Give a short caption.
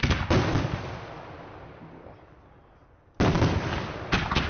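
Large aerial firework shells bursting overhead: a string of about a dozen sharp booms, each trailing off in a long rolling echo.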